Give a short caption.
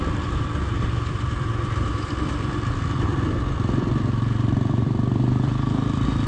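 Dirt bike engine running while under way at moderate speed, with the throttle opening and easing through the ride.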